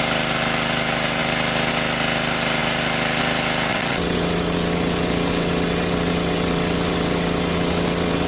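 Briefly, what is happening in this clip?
Small engine-driven water pump running steadily while it pumps water.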